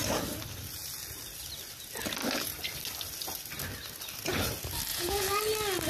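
Metal spatula scraping and clinking against a metal karahi as fried masala okra is scooped out onto a plate, over faint sizzling from the pan.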